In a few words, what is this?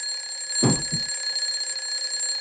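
alarm clock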